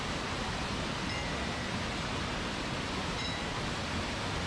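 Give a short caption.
Waterfall in heavy flood: a steady, dense rush of water pouring over rocks.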